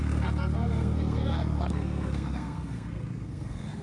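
A motor vehicle's engine running at a steady pitch, a low hum that fades away over the few seconds, with people's voices faint beneath it.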